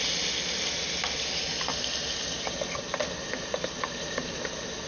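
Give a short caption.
AquaC Remora hang-on-back protein skimmer running: a steady fizzing hiss of air-laden water and bubbles pouring through its outlet box, with the pump running underneath.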